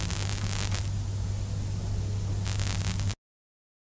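Steady hiss with a low electrical hum underneath: the background noise of the recording after the voice stops. It cuts off suddenly to dead silence a little past three seconds in.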